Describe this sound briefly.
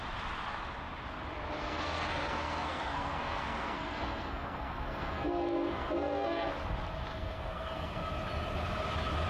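Union Pacific double-stack intermodal train coasting downhill past.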